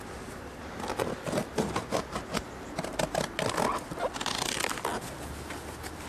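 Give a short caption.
Crumpled paper packing rustling and crackling as a cardboard box is unpacked.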